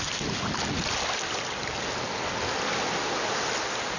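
Small ocean waves breaking and whitewater rushing close by in shallow surf, a steady hiss of churning water. Wind rumbles low on the microphone during the first second.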